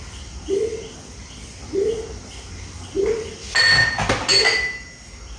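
Glass clinking twice, sharp and ringing, as glass containers knock together about three and a half seconds in. Under it, a faint short chirp repeats about every second and a quarter.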